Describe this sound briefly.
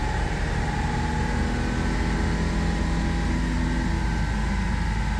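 Stock 3.4-litre 5VZ-FE V6 of a 2004 Toyota Tacoma running under load on a chassis dynamometer for a baseline power run. Its pitch climbs steadily for most of the run.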